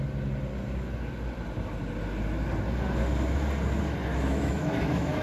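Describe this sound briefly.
Diesel engine of a Mitsubishi light truck working uphill as it approaches and passes close by.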